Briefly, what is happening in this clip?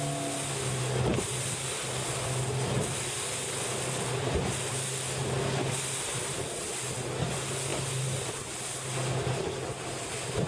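A motorboat's engine running with a steady low drone that fades out for stretches and comes back, under strong wind buffeting the microphone.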